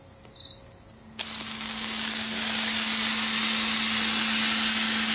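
Soundtrack noise: a sharp click about one and a half seconds in, then a loud hiss that swells in and holds over a steady low hum.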